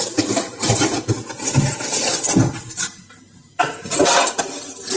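A cardboard fry-pan carton being opened by hand: its end flap is pulled and folded back, giving irregular scraping and rubbing of cardboard, with a short pause a little past the middle and a louder burst near the end.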